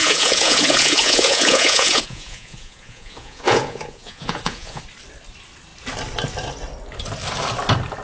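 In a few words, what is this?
running water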